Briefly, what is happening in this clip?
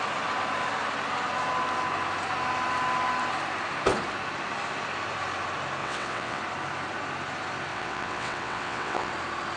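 A large coach bus's engine running as the bus moves slowly past at close range.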